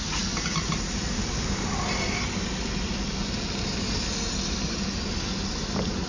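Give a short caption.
Satay paste and spices sizzling in hot oil in a stainless steel pot.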